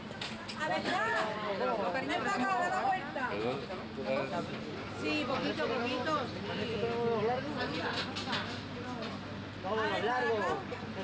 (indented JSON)
{
  "title": "Sevilla, Provinz Sevilla, Spanien - Sevilla - fritteria",
  "date": "2016-10-10 09:00:00",
  "description": "At a spanish fritteria kiosk in the morning. The sound of people talking and ordering freshly fried goods.\ninternational city sounds - topographic field recordings and social ambiences",
  "latitude": "37.40",
  "longitude": "-5.99",
  "altitude": "9",
  "timezone": "Europe/Madrid"
}